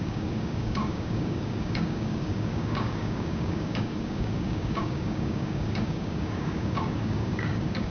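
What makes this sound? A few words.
clock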